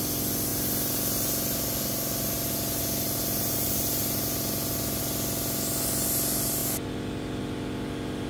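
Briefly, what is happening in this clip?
Paint spray gun hissing steadily as it sprays, over a steady low machine hum.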